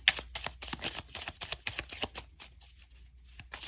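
A tarot deck being shuffled by hand: a rapid, uneven run of clicks.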